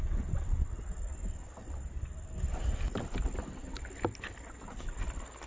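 Wind rumbling on the microphone while a gill net and its plastic float are hauled by hand over the side of a small boat on a fast-flowing river. A few sharp knocks come about three and four seconds in.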